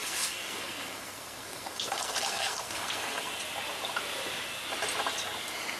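Antifreeze trickling and dripping faintly out of a large plastic cartridge filter housing, with small clicks of the housing being handled about one and a half seconds in. It drains slowly, which the owner puts down to the filter cartridge being clogged.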